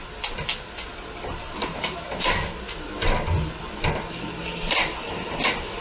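Irregular knocks and thuds from the apartment upstairs, about eight sharp bumps spread unevenly, the heaviest and deepest thud a little past halfway.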